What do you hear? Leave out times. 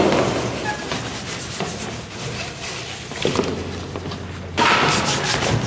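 Scouring pad scrubbing wet, soapy, rust-stained motorcycle body panels and frame parts: fast, rasping rubbing strokes.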